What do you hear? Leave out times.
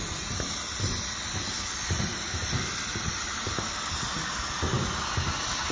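Steady hiss of steam escaping from a geothermal vent, with irregular low thuds throughout.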